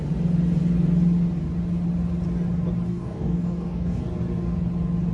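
Refrigerated display case running with a steady low hum.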